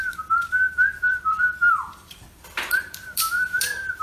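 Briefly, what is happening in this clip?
A person whistling a tune in two phrases, the first ending in a downward slide, over repeated clicks and taps of cards and game pieces being handled.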